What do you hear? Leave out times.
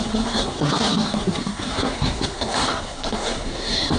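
A dog's claws ticking and pattering irregularly on a hardwood floor as it walks about searching.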